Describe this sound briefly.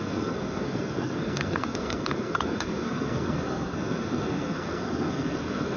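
Steady rush of a river running over rocks.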